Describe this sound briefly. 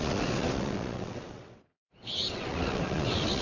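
Outdoor nature ambience.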